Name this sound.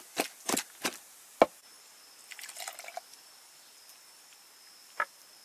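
mortar and pestle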